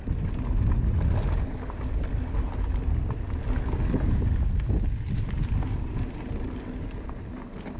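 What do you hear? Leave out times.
Mountain bike rolling fast over a rocky dirt trail: tyre and trail noise under heavy wind rumble on the camera microphone, with a few sharp clicks and knocks from the bike over the bumps.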